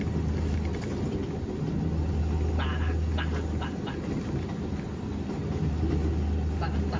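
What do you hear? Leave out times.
Engine and road noise inside the cab of a moving vehicle: a steady low drone whose deepest hum fades and returns a few times.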